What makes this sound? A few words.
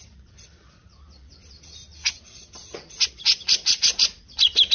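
bulbul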